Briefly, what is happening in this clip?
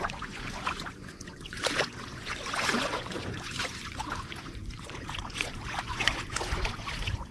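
Water splashing and sloshing beside a kayak as a hooked tarpon swirls at the surface, in irregular washes.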